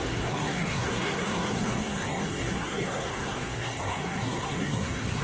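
Pool fountain jet pouring steadily into the swimming pool, a continuous splashing rush of water.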